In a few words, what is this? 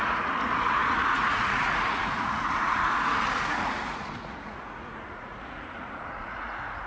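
jet airliner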